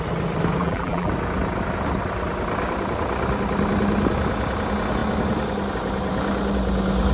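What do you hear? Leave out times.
Ford 555B backhoe loader's diesel engine running while it lifts a scrap tractor hung in chains, its pitch rising and falling as the loader works.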